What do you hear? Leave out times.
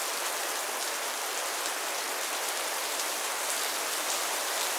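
Mild rain falling steadily on a roof and the ground, a dense, even patter of drops.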